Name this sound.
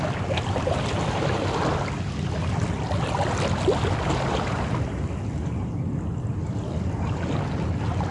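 waves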